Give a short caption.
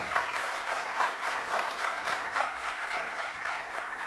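Audience applauding in an auditorium.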